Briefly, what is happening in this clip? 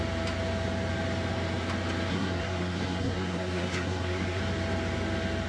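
A steady mechanical hum with a constant whine above it, unchanging throughout.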